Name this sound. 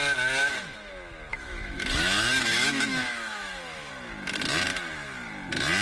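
dirt bike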